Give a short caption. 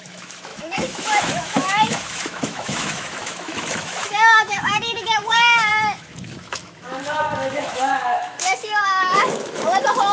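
Pool water splashing and sloshing as a child runs and stumbles inside a clear inflatable water-walking ball on the surface. Children's voices call out several times over it.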